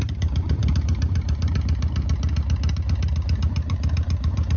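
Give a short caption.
Harley-Davidson 1340 cc Evolution V-twin engine, fitted with a new cam, running steadily.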